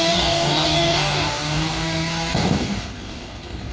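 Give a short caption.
Chainsaw running and cutting tree limbs, its engine pitch wavering up and down as the chain works through the wood.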